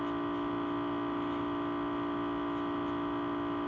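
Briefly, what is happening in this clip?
Sustained audio feedback: several held tones at once, the strongest a low hum, steady and unchanging.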